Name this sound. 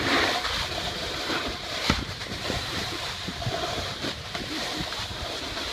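snowboard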